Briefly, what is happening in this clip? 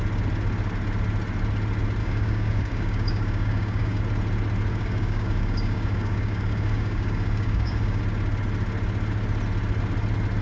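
A steady low engine hum that does not change, with a few faint short high chirps scattered through it.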